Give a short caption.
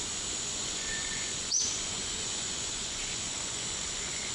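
Outdoor nature ambience: a steady high-pitched drone.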